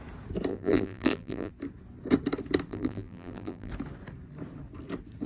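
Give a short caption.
Hands handling wires and crimped ring terminals on a battery shunt's brass bolt: faint scattered clicks, scrapes and rustles.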